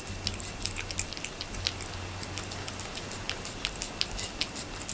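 A cat eating soft food off a plate, with faint, irregular small licking and chewing clicks.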